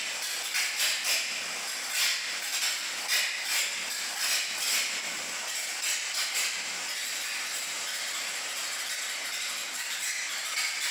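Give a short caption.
1932 Ford AA truck's four-cylinder engine running on its first start.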